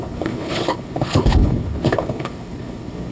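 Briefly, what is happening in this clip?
Cardboard product box being handled and opened: scattered light rustles and knocks.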